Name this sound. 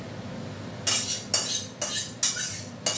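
pots and utensils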